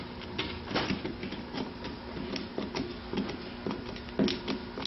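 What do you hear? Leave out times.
A flathead screwdriver tightening a metal hose clamp around a trolling motor shaft: faint, irregular small clicks and scrapes.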